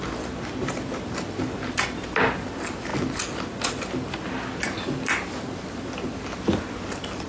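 A person chewing fried chicken, with scattered sharp crunches of the breaded crust; the loudest comes a little under two and a half seconds in.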